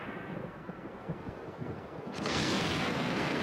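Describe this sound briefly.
Storm at sea: a dense roar of rough water and rumble.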